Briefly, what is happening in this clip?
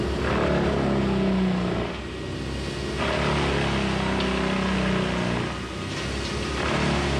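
Heavy equipment diesel engine running under load.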